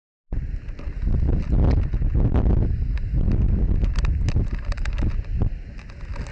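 Loud low rumbling noise on a helmet camera's microphone in the smoke of a burning house, with scattered sharp cracks and knocks. It starts abruptly about half a second in, after a moment of silence.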